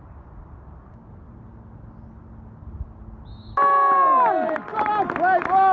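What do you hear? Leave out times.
A crowd's hush during a remembrance silence at a football ground: a faint, muffled ambient murmur.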